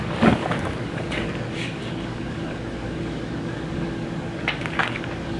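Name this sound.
griddle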